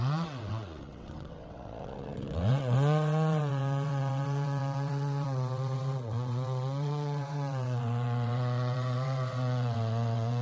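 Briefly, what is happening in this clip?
Two-stroke chainsaw at full throttle cutting wood in two long cuts, the engine pitch sagging and recovering under load.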